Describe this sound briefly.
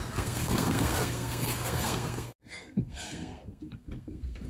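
Close rustling of a child's puffy jacket as it is pulled on, over a low steady hum.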